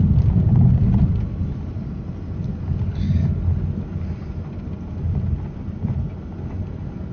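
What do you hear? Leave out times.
Low rumble of a car's engine and tyres on the road, heard from inside the cabin while driving.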